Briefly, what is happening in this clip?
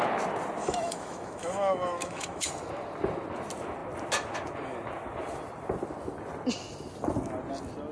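Scattered sharp bangs of New Year's celebration going off around the neighbourhood, a few of them louder than the rest.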